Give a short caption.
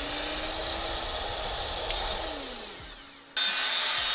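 Bench pillar drill running as it bores a hole through a metal bike sprocket.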